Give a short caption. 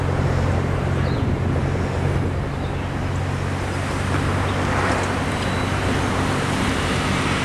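Road traffic moving over a railroad crossing: cars driving across the tracks.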